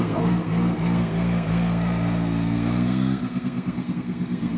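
Small ATV engine running under throttle at steady revs as the quad rides off, then about three and a half seconds in the throttle eases and the note drops to a lower, pulsing beat.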